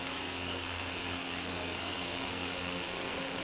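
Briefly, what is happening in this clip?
Electric motor and propeller of a GWS Beaver RC model plane running steadily at cruise, a constant high whine over a rush of wind, loud and close from a camera mounted on the plane.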